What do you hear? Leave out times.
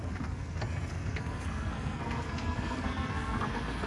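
Heavy earthmoving machine's diesel engine running steadily under load.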